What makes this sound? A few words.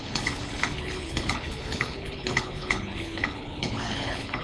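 frying pan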